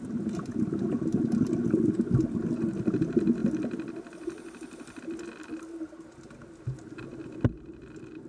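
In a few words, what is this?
scuba bubbles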